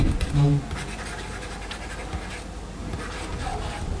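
A man's voice trails off in the first second. Then comes faint scratching of a stylus writing on a pen tablet, strongest near the end.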